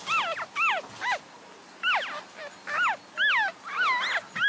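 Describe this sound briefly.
Week-old American Cocker Spaniel puppies squeaking and whimpering.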